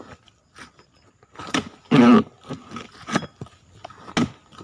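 Dodos chisel on a pole chopping into the frond bases of an oil palm: a series of sharp chops roughly once a second, with one louder, longer one about two seconds in.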